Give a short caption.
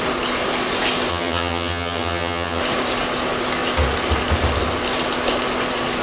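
Ground-beef Salisbury steak patties sizzling in hot oil in a frying pan, a steady frying hiss as the outsides are seared crisp.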